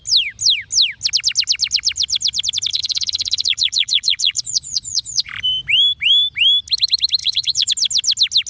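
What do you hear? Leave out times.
Canary singing.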